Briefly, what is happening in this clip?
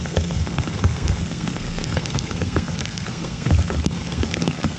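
Steady rain hitting the water and the boat.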